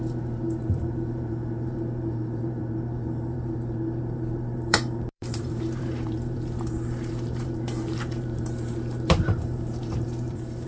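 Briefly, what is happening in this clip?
Carrot grated by hand on a stainless steel box grater: a long run of quick, rhythmic rasping strokes, a short pause.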